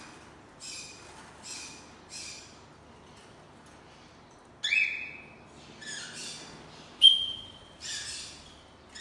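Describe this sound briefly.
Red-rumped parrot calling: a long series of short, hissy chattering calls, with a few sharper, louder pitched notes among them.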